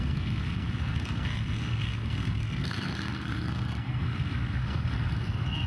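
Lifted 4x4 mud trucks' engines running as they drive through a mud pit, a steady low drone. A short high-pitched whistle comes near the end.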